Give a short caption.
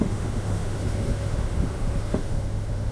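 A car driving down a narrow mountain road, its engine and tyre noise a steady low hum heard from inside the car.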